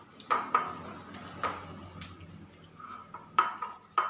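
Plates clinking and scraping as people eat from them by hand: about six sharp, irregular clinks, each with a short ring.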